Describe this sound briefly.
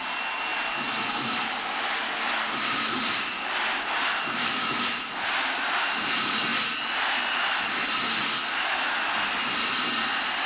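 Large arena crowd cheering and shouting as one steady din, with no single voice standing out.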